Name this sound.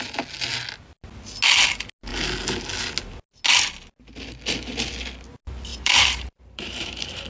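wax beads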